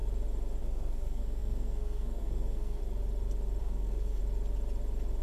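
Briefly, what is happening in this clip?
Toyota Corolla's four-cylinder engine idling steadily at a low idle, heard from inside the cabin.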